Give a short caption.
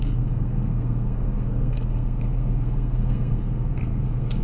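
A person biting and chewing a slice of thin-crust Philly cheesesteak pizza close to the microphone.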